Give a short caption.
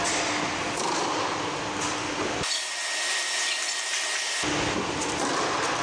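Tennis balls struck by rackets during a rally on an indoor clay court, as sharp hits over a loud, steady rushing noise.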